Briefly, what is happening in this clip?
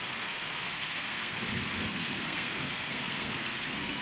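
Steady rain falling, a constant hiss.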